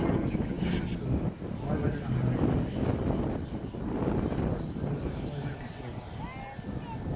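Model jet's turbine whining high and falling slowly in pitch as the jet touches down and rolls out on the runway, over indistinct talking.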